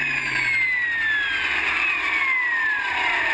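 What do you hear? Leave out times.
Align T-Rex 500E electric RC helicopter's motor and rotor head spinning down on the ground, their whine falling steadily in pitch over a rushing of air.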